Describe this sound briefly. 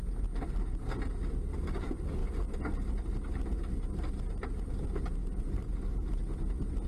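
Toyota Tacoma pickup's engine running as the truck drives across a muddy field, heard from inside the cab as a steady low rumble. Its note shifts in pitch a couple of times.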